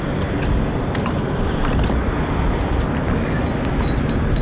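Wind rumbling on the microphone over open water, a steady low rush, with a few faint ticks.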